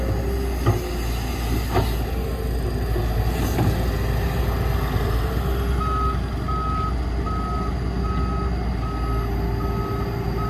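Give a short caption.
Heavy diesel earthmoving machinery running steadily, with a vehicle reversing alarm beeping.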